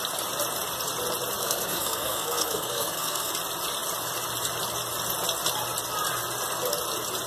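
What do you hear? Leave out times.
Consul CWG12 top-loading washing machine filling its tub with water for the rinse: a steady rush of water pouring in.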